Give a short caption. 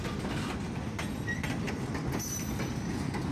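Freight train cars rolling past at close range.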